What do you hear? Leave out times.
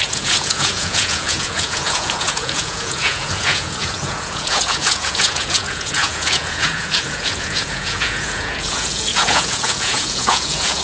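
Water splashing and trickling, a steady hiss of moving water with many small clicks and drips.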